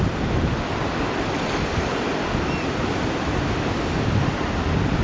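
Ocean surf washing over and around shoreline rocks, a steady rush, with wind buffeting the microphone.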